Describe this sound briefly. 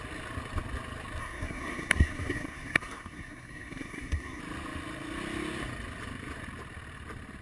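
Dirt bike engine on a trail ride, revving up and easing off again and again with the throttle. Sharp knocks and clatter come through as the bike goes over the rough ground.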